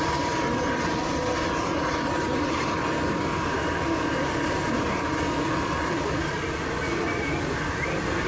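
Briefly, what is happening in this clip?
Handheld hair dryer blowing steadily, with a faint steady whine.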